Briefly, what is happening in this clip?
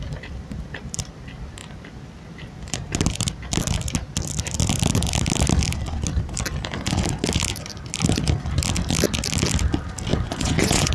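Crackling, rubbing noise right on a phone's microphone, with a low rumble underneath.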